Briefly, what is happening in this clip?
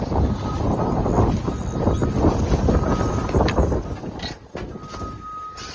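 Junk being unloaded from the back of a box truck: plastic-wrapped mattresses and furniture dragged across the metal floor and thrown out, with repeated thuds, knocks and crackling plastic.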